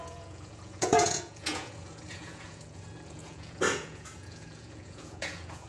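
A metal spoon scraping and knocking against a steel bowl and a kadai as mashed roasted eggplant is scooped into the masala and stirred in: about six sharp metallic clinks, some ringing briefly, over a low sizzle from the pan.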